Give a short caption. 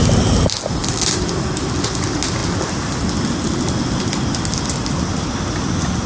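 Single-burner camp stove on a gas canister burning under a skillet with a steady hiss.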